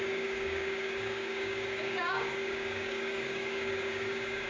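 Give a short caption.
A Yonanas frozen-dessert maker's electric motor is switched on and runs with a steady hum and whine.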